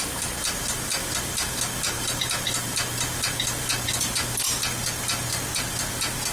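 Toaster oven's mechanical timer ticking steadily, about four to five ticks a second, over a faint low hum, with one louder click about four and a half seconds in.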